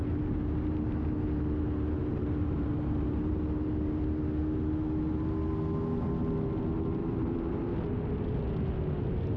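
Racing motorcycle engine running hard at high revs under full acceleration, its pitch climbing slowly, with a change in the engine note near the end. Heavy wind rumble on the bike-mounted camera at over 80 mph lies underneath.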